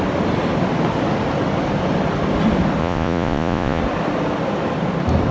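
Steady, even background noise with no distinct sound standing out.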